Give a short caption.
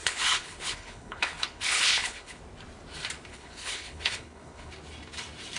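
A sheet of Tant origami paper being creased and pressed flat by hand as the twist folds of a tessellation are collapsed. Fingers rub across the pleats, making irregular short rustles and crinkles of paper.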